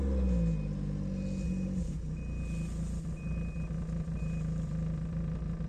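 Snowmobile engine revving briefly and then running on steadily, while its reverse-gear warning beeper sounds about once a second, stopping about four and a half seconds in: the machine is backing up.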